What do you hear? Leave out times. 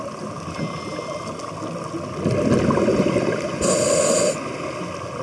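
Scuba diver breathing through a regulator underwater.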